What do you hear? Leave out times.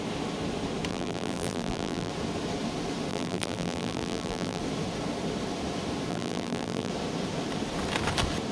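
Steady rushing wind noise on the camera's microphone.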